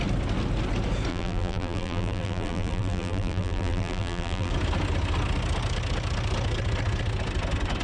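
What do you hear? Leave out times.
Universal 445 DT tractor's diesel engine running steadily, with a dense, rapid rattle on top of a deep rumble.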